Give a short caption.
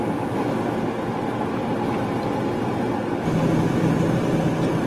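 Steady hum of a car's idling engine and air-conditioning fan, heard from inside the cabin.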